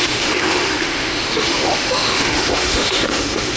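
Vegetables sizzling in oil in a metal pot while being stirred with a wooden spatula. Soft scraping strokes, with a few sharp knocks of the spatula near the end.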